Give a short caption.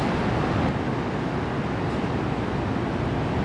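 Outdoor downtown street ambience: a steady, noisy rumble of traffic with wind on the microphone, the background shifting abruptly a few times as the clips change.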